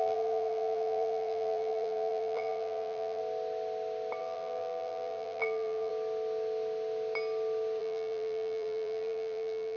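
Deep metal wind chimes ringing, with a few long tones overlapping. A new chime is struck every second or two, about five times in all, and each lets its note ring on.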